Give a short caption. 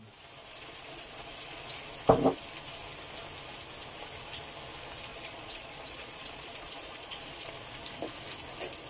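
Sliced onions frying in oil in a non-stick wok, a steady high sizzle.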